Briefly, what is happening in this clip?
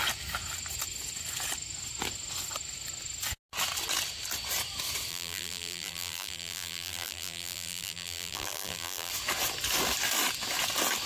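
Irregular crisp snaps, rustles and tearing of plant material worked by hand, such as corn being picked and husked, over a faint steady high whine.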